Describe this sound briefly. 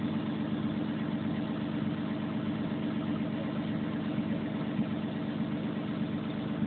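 Volvo 360 excavator's diesel engine idling steadily, heard close up from the engine compartment.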